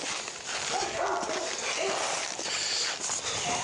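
Footsteps and the rustle of a jacket and the handheld camera while walking, with a few short, faint animal calls about one and two seconds in.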